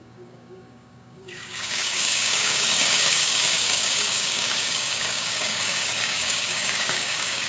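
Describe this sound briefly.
Galunggong (round scad) frying in hot oil in a frying pan.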